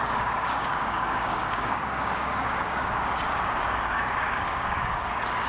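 Shallow water washing against shoreline rocks: a steady rushing noise with a few faint ticks.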